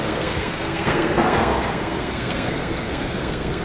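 A steady low rumble and hiss of background noise, with a louder patch of hiss from about a second in to about two seconds in.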